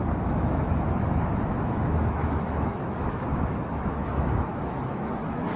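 Steady road traffic noise from cars on a city street, an even rumble with no single event standing out.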